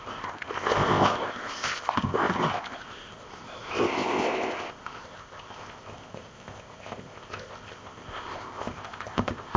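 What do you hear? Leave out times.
A kayak working past a downed tree trunk: water swishes and rustles around the hull in two stretches.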